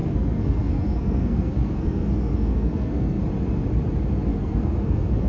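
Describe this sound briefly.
Steady low rumble of an Airbus A321 airliner's engines and airflow, with faint steady whining tones above it.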